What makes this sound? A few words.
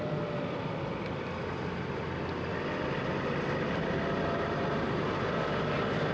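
tractor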